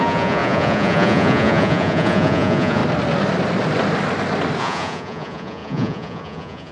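Military jeep's engine running loudly as it pulls up, cutting off abruptly about four and a half seconds in. Then a low thump and two sharp clacks near the end, the second the loudest.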